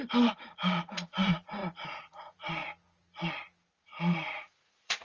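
A person panting and gasping for breath: short breathy gasps in quick succession, coming further apart toward the end. A single sharp click sounds near the end.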